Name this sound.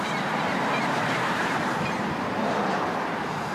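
goose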